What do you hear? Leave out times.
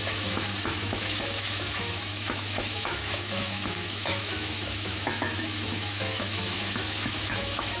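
Ground beef, onion and garlic sizzling as they brown in a stainless steel pot, stirred and scraped with a wooden spoon that gives frequent light clicks against the pot. A steady low hum runs underneath.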